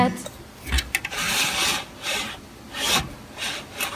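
A sliding window's mesh insect screen being pushed open along its track, in a series of short scraping rubs.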